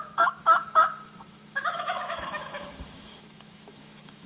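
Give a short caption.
Five loud, sharp yelps in quick succession.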